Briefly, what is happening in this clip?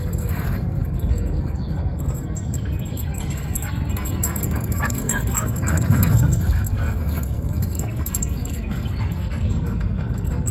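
Two dogs, a border collie and a dark brown Labrador-type dog, moving about and breathing close by while fetching tennis balls, over a steady low rumble.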